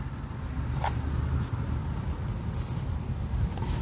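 Low rumble of wind on the microphone, with a few faint clicks and short high ticks: one about a second in, a pair of ticks near three seconds, and another click about four seconds in.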